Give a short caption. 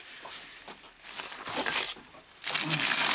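Hand tools and wood being handled on a metal-topped workbench: irregular knocks, clatter and short scrapes.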